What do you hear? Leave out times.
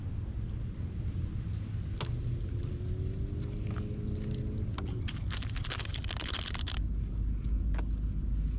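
Jetboil camping stove's gas burner hissing steadily.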